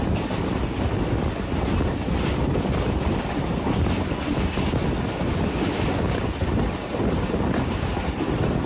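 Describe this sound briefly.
Passenger train coach running at speed: wheels rumbling and clattering on the rails, with a steady rush of wind across the microphone.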